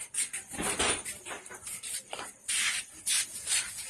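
Scuffling and rustling handling noise, with a dull thump about a second in and short hissing strokes after it.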